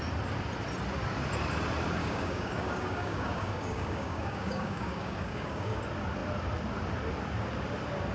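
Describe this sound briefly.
Steady road traffic noise from vehicles passing along a busy street.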